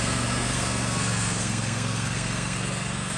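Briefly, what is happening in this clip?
Toro TimeCutter zero-turn riding mower's engine running.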